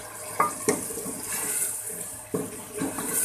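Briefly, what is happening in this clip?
Long-handled cooking spoon stirring chicken curry in an aluminium pot, working freshly added ground spices into the masala. Irregular clacks and scrapes against the pot sound over a steady sizzle of the wet gravy.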